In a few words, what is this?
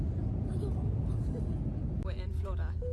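airplane cabin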